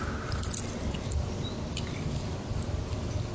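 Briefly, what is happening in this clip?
Eastern gray squirrel cracking and chewing sunflower seeds close to the microphone: a run of small, irregular crunching clicks.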